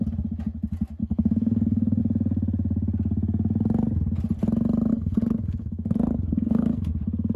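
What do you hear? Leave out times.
Homemade buggy's 110cc petrol engine running under way, its note rising and falling as the throttle is worked, with scattered knocks and rattles from the bare steel-tube frame over rough ground.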